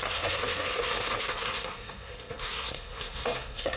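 Wrench and steel bolt hardware clicking and clinking as a bolt is run in and tightened on a small engine's mounting: a dense run of rapid clicks for about two seconds, then a few sharp single clicks.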